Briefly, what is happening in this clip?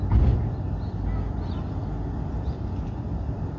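Steady low rumble of distant city traffic with faint, scattered bird chirps.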